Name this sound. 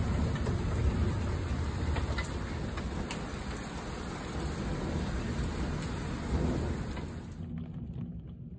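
rain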